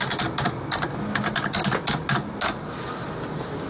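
Computer keyboard being typed on: a quick, uneven run of key clicks that stops about two and a half seconds in.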